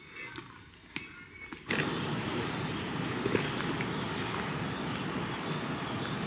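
Insects chirping in a high steady buzz with a few small chirps, then an abrupt change about one and a half seconds in to the steady loud rush of flowing water. A higher steady hiss joins near the end.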